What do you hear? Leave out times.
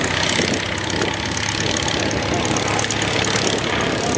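Vintage propeller aircraft engines running, a steady piston-engine drone with propeller noise.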